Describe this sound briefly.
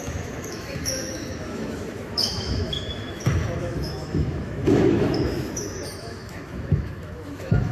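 Basketball being dribbled and bounced on a hardwood gym floor, in sharp repeated knocks, with short high sneaker squeaks from players cutting on the court and indistinct voices of players and spectators echoing in the gym.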